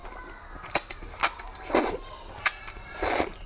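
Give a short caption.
A person slurping sweet potato glass noodles from a bowl of soup: a run of short, sharp, wet sucking and lip-smacking sounds.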